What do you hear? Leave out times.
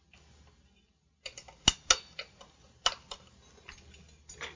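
Sharp metallic clicks and clinks of snap ring pliers and a steel snap ring being worked into a TH400 forward piston housing, its return springs held down in a spring compressor.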